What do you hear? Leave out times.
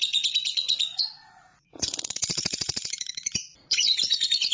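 Lovebird ngekek.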